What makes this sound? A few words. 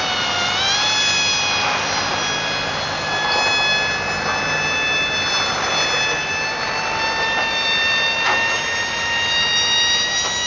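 model airplane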